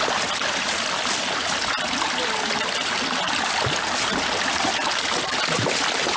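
Small rocky woodland creek trickling and running under a log footbridge, with a few sharp clicks near the end.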